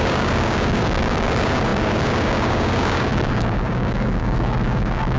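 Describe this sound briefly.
Show truck's engine running loud as it drives, the recording overloaded by the noise throughout.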